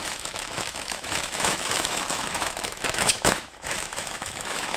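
Plastic mailer bag crinkling and crackling as it is slit open with a utility knife and handled, a dense run of small crackles with a short lull a little past halfway.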